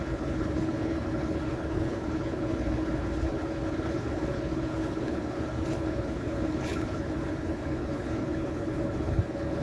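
Freight train of empty flat wagons on the track beside the platform, giving a steady hum of a few constant tones over a low rumble. A few faint clicks come through, and it grows a little louder near the end.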